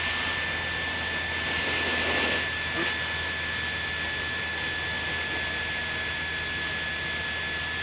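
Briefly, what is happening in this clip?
Cessna 172 Skyhawk's piston engine and propeller droning steadily in cruise, heard inside the cabin, with a thin steady high whine over the drone.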